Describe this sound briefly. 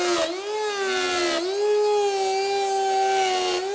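Compact trim router running at full speed, its bearing-guided bit routing a through mortise in a wooden tabletop along a square template. The motor's whine dips in pitch and recovers several times as the bit cuts.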